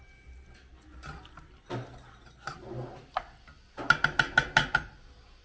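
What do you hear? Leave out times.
Cooking sounds at a stovetop saucepan: scattered clinks and knocks of utensils against a metal pot.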